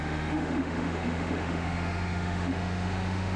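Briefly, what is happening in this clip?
Tractor diesel engine running under varying load while it levels a silage clamp with a rear buckrake; the engine note shifts several times as it climbs and works.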